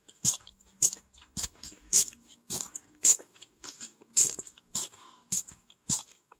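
Footsteps crunching in snow at a steady walking pace, nearly two steps a second.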